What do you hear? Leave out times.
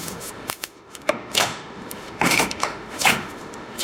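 Large mass of clear glue slime being pressed, poked and pulled by hand, giving irregular sticky clicks and pops as air bubbles in it burst.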